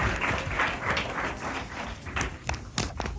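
Audience applause that thins out into scattered claps. Near the end come a few sharper knocks and thumps from clip-on microphones being handled.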